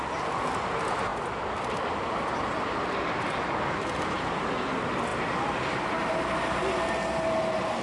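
Boeing 747-8F freighter's four GEnx-2B turbofan engines running at taxi power: a steady jet rumble and hiss, with a faint thin whine coming through about two-thirds of the way in.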